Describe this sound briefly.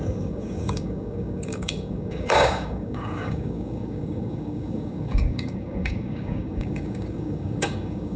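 Kitchen sounds from cooking cranberry sauce in a saucepan.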